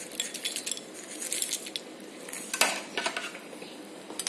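Crisp fried farsan shaken from a small bowl onto a bowl of misal: scattered light rustles and clicks, with light clinks of the crockery and one sharper knock nearly three seconds in.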